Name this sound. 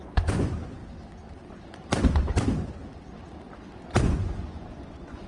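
fireworks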